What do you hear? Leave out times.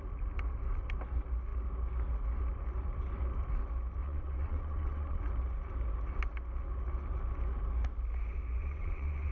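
Mountain bike riding over rough ground, heard through a GoPro's microphone: a steady heavy rumble of wind buffeting and rolling, with many sharp clicks and rattles from the bike scattered throughout.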